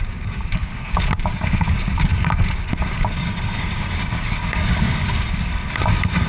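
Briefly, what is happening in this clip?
Canyon Nerve AM full-suspension mountain bike ridden fast down a wet dirt trail: a steady low rumble of tyres and wind on the microphone, broken by sharp clacks and rattles from the bike jolting over bumps and roots.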